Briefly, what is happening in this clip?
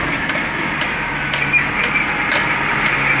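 Isuzu NPS 75/155 4x4 truck's diesel engine and tyres on a gravel track, heard from inside the cab as steady running noise.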